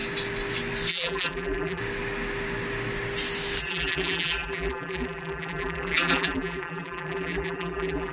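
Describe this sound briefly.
Hot cooking oil poured from a wok onto steamed pompano sizzles in a few loud hissing bursts.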